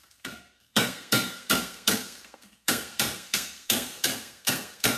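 Hammer blows on a CRT television's copper deflection yoke clamped in a steel bench vise, smashing off its ferrite core. A run of sharp strikes about three a second, each with a short ring, with a brief pause about halfway.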